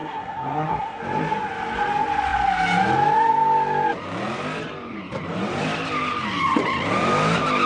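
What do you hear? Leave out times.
A car doing a burnout on asphalt: its tyres screech in a steady high squeal over the engine revving up and down.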